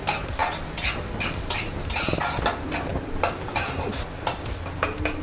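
Steel spatula scraping and clinking against a kadhai while stirring thick masala gravy, in irregular strokes a few times a second.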